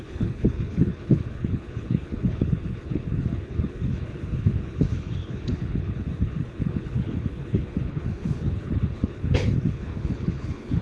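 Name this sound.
rumble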